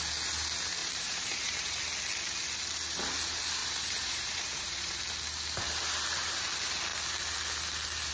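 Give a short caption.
Seasoned salmon fillets sizzling on a hot griddle pan, frying in oil.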